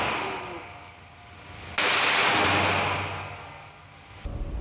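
A single shot from an FN SCAR Light 5.56 mm rifle about two seconds in, with a long echoing decay in the indoor range. The dying echo of an earlier shot fills the start, and a fainter report comes near the end.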